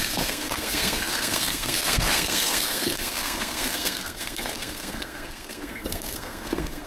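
Orbea Rallon mountain bike ridden over a rough trail: steady tyre noise on dirt with frequent rattles and clicks, and one hard knock about two seconds in.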